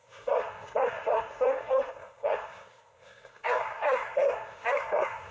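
Blue Heeler barking in two quick runs, about three barks a second, with a short pause between them: a hog dog baying a pig, holding it at bay.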